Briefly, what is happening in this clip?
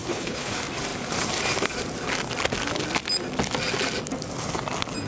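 Plastic grocery packaging crinkling and rustling as packets are handled on a checkout counter, with scattered small clicks. Three short high beeps sound through it.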